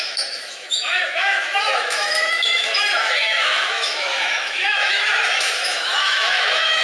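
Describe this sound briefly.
Basketball game in a gymnasium: the ball bouncing on the court amid players' and spectators' shouts.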